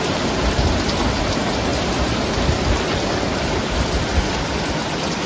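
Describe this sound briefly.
Steady rain pouring down, heard from under a porch roof, with occasional louder low thuds.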